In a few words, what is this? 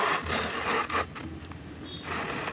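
water splashing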